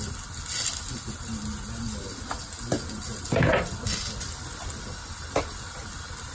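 Potatoes frying in a little oil in a pan, a faint steady sizzle. A few short knocks and clicks come from a seasoning shaker and other items being handled, the loudest a double knock about three and a half seconds in.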